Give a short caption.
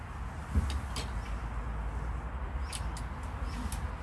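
Steady low rumble of pond-side outdoor ambience.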